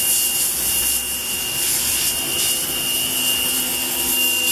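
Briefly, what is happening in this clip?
WAP Ousada Plus 2200 electric pressure washer running with the trigger held, a steady high motor whine over the hiss of its narrow jet striking a brick. The jet is on its strongest setting and is wearing a hole in the brick.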